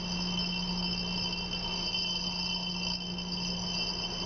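Reid surface grinder's spindle running with a steady hum while the side of its 60-grit J-hardness grinding wheel is relieved by hand, giving a steady high-pitched ringing whine.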